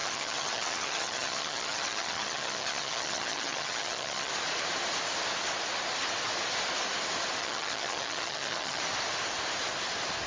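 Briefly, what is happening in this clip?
Heavy rain pouring steadily onto palm foliage, an even, unbroken hiss.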